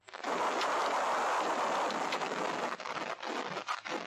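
Storm-force wind buffeting a microphone, a loud rushing noise that starts suddenly about half a second in and wavers near the end.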